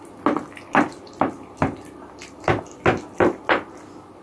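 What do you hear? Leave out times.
Knife blade clicking and tapping against the metal bottom and edge of a baking pan while cutting through baked macaroni. The clicks come in clusters, one group for each cut, with short pauses between them.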